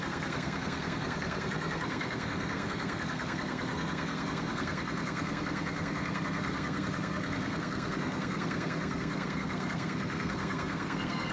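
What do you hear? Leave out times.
Small tour boat's engine running steadily with a fast, even beat.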